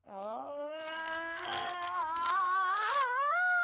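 A young man's long drawn-out groan of pain as a Band-Aid is peeled slowly off his arm. It rises in pitch and grows louder into a strained cry before cutting off.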